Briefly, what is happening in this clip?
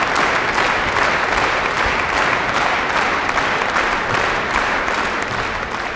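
Concert audience applauding steadily.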